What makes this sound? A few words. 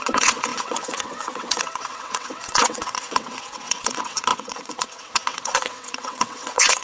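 wiring work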